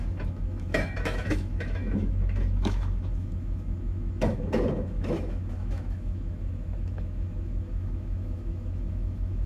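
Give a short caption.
A large truck's engine idling steadily, its low rumble pulsing evenly, with scattered sharp clanks and knocks.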